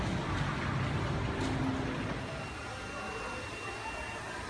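Steady background noise of a busy open space, which drops to a quieter indoor room tone about two seconds in, with a faint steady high-pitched whine.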